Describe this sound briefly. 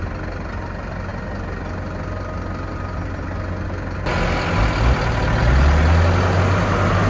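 Heavy diesel vehicle engine running steadily.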